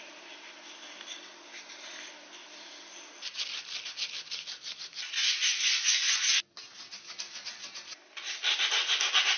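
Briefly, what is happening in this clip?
Sandpaper rubbed by hand over wood (a bamboo cutting board and wooden utensils), in several bursts of quick back-and-forth scratchy strokes with short pauses between.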